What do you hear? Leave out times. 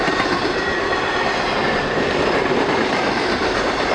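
Intermodal freight train cars rolling past, steel wheels clicking and rumbling over the rail joints, with faint thin wheel squeal on top. Loud and continuous, swelling and easing as the cars go by.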